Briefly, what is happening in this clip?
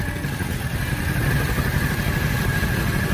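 Harley-Davidson WL 750 cc flathead V-twin idling steadily, its hot cylinders being doused with water.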